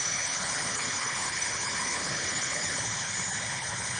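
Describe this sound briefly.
Steady flightline machinery noise: an even hiss with a faint, high, thin whine over it.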